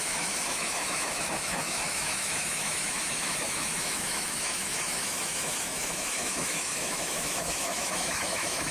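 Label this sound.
pressure washer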